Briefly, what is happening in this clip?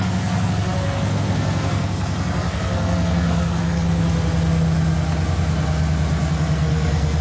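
Canadian Pacific diesel-electric freight locomotives moving slowly past, their engines giving a steady deep rumble under a thin high whine that slowly falls in pitch.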